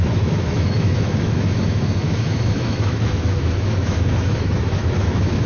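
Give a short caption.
Freight train of hopper cars rolling past: a steady rumble of steel wheels on rail, with high-pitched wheel squeals coming and going and a few clacks over rail joints.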